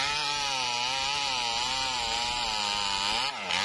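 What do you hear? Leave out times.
Two-stroke chainsaw running at high revs while cutting through a coconut palm trunk. Its pitch sags and recovers again and again as the chain bites.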